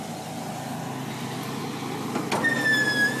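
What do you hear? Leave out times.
Engine of a Pulcinelli side-by-side tree-shaking harvester running steadily.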